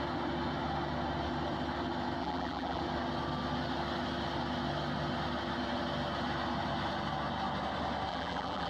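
Tracked rice combine harvester's engine running at a steady speed as the machine crawls along a dirt track, a constant drone of several low tones over a broad mechanical noise.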